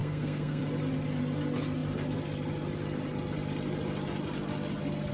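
Fish tank pump running: a steady low hum with the wash of bubbling water.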